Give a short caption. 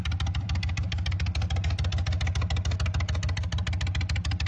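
2022 Indian Chief's air-cooled Thunderstroke 116 V-twin idling steadily through a Freedom Performance Sharp Curve aftermarket exhaust, an even low note with no revving.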